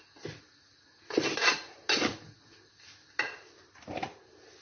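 A spoon scraping and knocking against a metal bowl in short, uneven strokes as dry flour and semolina are stirred together.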